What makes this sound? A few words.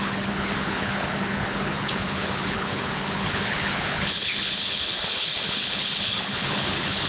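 industrial robot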